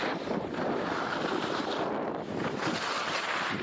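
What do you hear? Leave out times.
Wind rushing over a helmet-mounted phone's microphone while skiing downhill, mixed with the hiss of skis sliding on snow.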